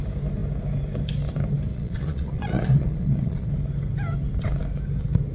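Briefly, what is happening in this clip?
Four-week-old British Shorthair kitten meowing.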